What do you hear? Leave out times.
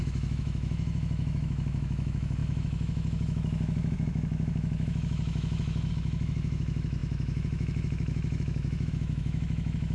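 An engine running steadily at an even speed for the whole stretch, with no revving, idling or stopping.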